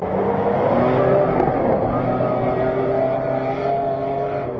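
Off-road SUV's engine revving hard under load as it churns through loose sand, fading as it pulls away near the end.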